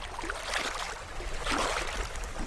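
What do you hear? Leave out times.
Lake water rushing and splashing, with wind rumbling on the microphone.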